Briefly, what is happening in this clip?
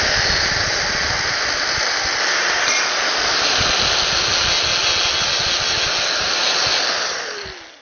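Angle grinder with a cutoff disc cutting through a clamped steel bar.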